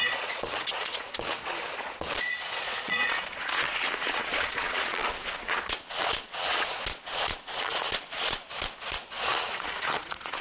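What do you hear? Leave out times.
Handgun fired in rapid strings, often two shots close together, with short pauses between strings.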